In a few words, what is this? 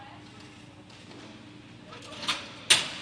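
impact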